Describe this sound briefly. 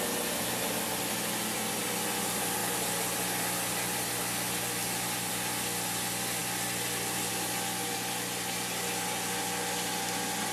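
Maytag Neptune front-load washer's new drive motor spinning the drum through its belt at speed during the service test cycle: a steady machine whine made of several held tones.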